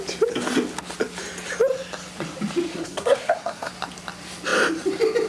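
Several people laughing and chuckling in short bursts, mixed with indistinct voices, over a steady faint low hum.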